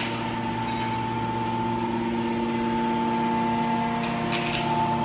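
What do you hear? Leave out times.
Scrap metal baler's hydraulic power unit running: the electric motor and pump give a steady hum, with several short bursts of noise over it.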